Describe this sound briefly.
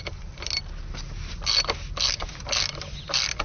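Hand ratchet on a 32 mm socket clicking in short quick runs as it winds a plastic oil filter cap down into its housing.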